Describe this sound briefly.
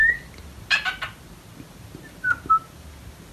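Cockatiel whistling and calling.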